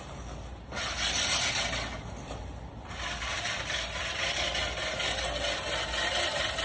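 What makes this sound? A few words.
rustling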